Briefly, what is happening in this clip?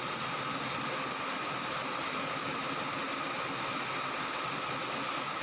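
Truck-mounted crane (boom truck) running steadily during unloading: a loud, even engine drone with a constant high whine over it.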